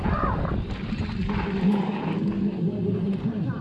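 Helmet-camera audio of a downhill mountain bike run on a dirt track: steady rushing ride noise, with voices shouting near the start and near the end.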